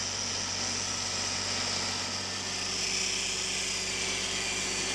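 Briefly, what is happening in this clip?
An engine running steadily with a pitched drone.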